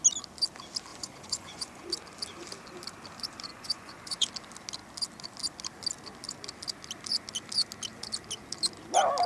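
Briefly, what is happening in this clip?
Small birds chirping: many quick, irregular high chirps.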